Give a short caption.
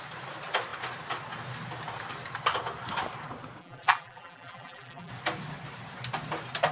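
Steady rain with frequent sharp, irregular drips and drop taps close by. A faint low hum swells and fades underneath now and then.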